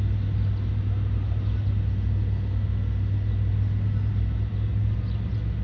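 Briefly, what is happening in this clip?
Steady low rumble of a vehicle engine running nearby amid city traffic.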